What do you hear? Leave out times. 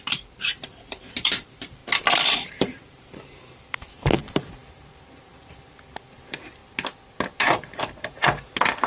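Toy horse figurines being knocked and tapped against a wooden table, a scattering of short clicks and clatters.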